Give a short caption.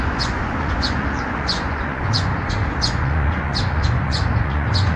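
Birds chirping in trees.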